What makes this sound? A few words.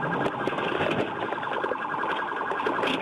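siren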